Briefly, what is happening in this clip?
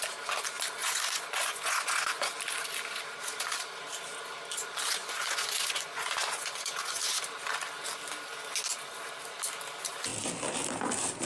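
Handling noise as plastic drone parts and batteries are set into the foam cutouts of a hard-shell case: irregular light clicks and knocks with rustling.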